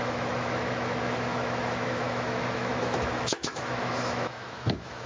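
Craftsman pancake air compressor running with a steady electric-motor hum while it feeds a pneumatic nailer. The hum stops with a sharp click about three and a half seconds in, and a few faint clicks follow.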